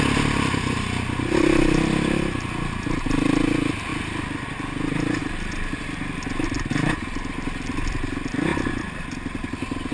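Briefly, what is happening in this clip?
Dirt bike engine revving up and down as the bike is ridden along a trail, with a few sharp knocks and rattles from the ride.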